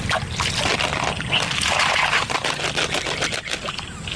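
Small plastic toy animals knocking and rattling in a plastic colander as it is swished through water, with splashing and water dripping from it.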